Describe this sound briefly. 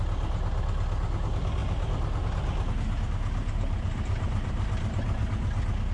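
Tractor engine running steadily as it pulls a potato ridger through the rows, heard from inside the cab.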